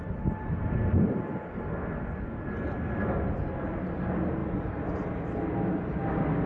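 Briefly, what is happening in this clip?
A passing aircraft's engines, a steady drone with a high whine that slowly falls in pitch, growing louder.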